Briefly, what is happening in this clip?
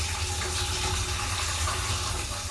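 Water running from a handheld shower head in a train's shower cabin, splashing over a person.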